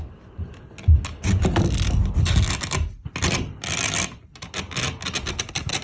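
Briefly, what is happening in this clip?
Rubbing and scraping handling noise as a gloved hand works a handheld inspection camera and feeds its probe cable through a hole in the ceiling.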